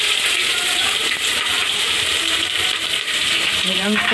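Chopped onions sizzling as they are tipped into hot oil in a pressure cooker, with light metallic clinks of a steel plate against the cooker's rim.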